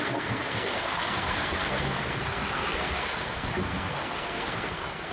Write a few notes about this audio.
Gurgling under the slip way ... East Pier Whitby ... open lavalier mics clipped to sandwich box ... almost flat calm sea ... overcast ...